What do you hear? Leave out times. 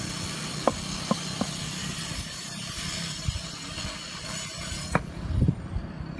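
Concrete hexagonal pavers knocking against each other as they are handled and stacked.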